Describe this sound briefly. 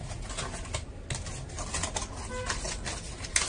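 Cardboard packaging being handled: box flaps pulled open and rubbing, with rustling, scraping and light clicks.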